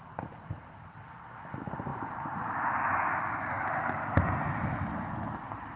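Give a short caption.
A car passing.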